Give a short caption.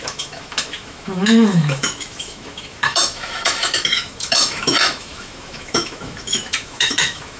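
Metal forks clinking and scraping on plates in short, irregular clicks as several people eat.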